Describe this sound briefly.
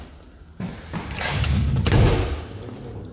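An interior door being opened and gone through, with a few footsteps.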